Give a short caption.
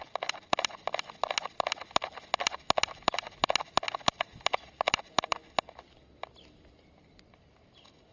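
Rapid clatter of a small dog's gait, picked up by a camera strapped to its back.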